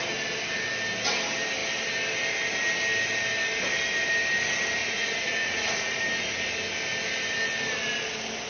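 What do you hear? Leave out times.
Steady whining workshop machine noise.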